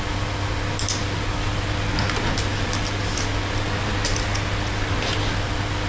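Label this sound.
keyboard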